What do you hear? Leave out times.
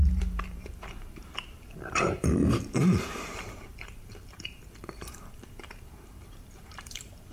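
Close-miked chewing: soft, wet mouth clicks and smacks.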